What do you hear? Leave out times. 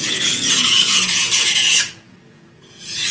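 Knife blade being stroked back and forth on a wet medium-grit (700) whetstone, a continuous scraping rasp, the edge pulled across the stone under pressure to raise a burr on the knife's back side.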